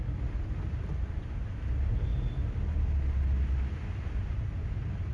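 Heavy rain on a wet city road with motor scooter traffic, under a low steady rumble that grows louder about one and a half seconds in.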